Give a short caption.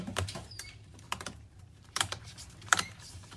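Sharp plastic clicks and snaps as a pry tool works an HP EliteBook 840 G3 keyboard loose from its retaining clips, with the keys rattling under the hands.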